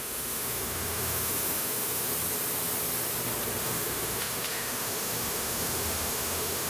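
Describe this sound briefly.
Plasma cutter with the arc off, compressed air still blowing through the torch as a steady hiss after the cut.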